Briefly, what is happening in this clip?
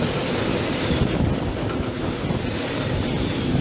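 Freight train of bogie hopper wagons approaching and running through the station.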